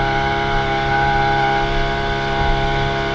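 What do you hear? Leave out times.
EBKO Cimarron ski boat's engine running steadily at towing speed over a low rush of wind and water.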